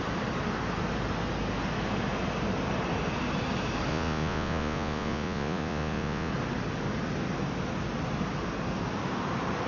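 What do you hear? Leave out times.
Boeing 737-700's CFM56-7B turbofan engines running as the airliner rolls slowly on the runway, a steady jet noise.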